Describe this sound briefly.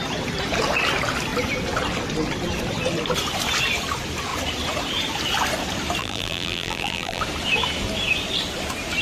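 Floodwater flowing and trickling, with birds chirping throughout and a few short knocks.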